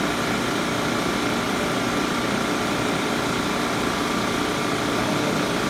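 Refrigerant recovery machine running with a steady hum, its compressor pulling refrigerant out of the air-conditioning system during recovery.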